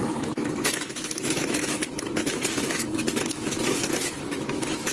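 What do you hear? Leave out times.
Cooking sounds at a gas hob: a small stainless saucepan simmering.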